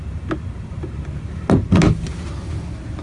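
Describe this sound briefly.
Wooden cabinet door being handled.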